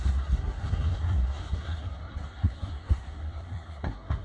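Light-rail tram running away along the track, its low rumble growing fainter as it recedes, with a few sharp clicks about four seconds in.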